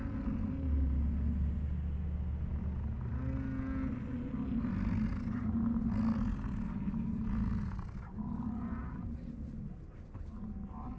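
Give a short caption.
American bison bulls bellowing during the rut: a run of long, low, deep calls, one after another and overlapping, with no break between them.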